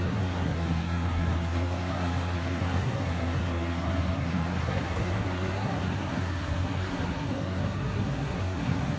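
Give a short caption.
Liebherr 984 mining excavator's diesel engine running steadily and hard through its dig-and-load cycle, with a deep, even drone.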